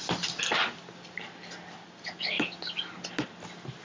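Several sharp, irregularly spaced computer mouse clicks: a cluster in the first second, then single clicks later. These are anchor points being placed with Photoshop's pen tool, with soft whispering between them.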